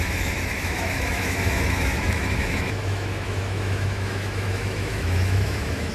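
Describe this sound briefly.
Road traffic noise: vehicles running past.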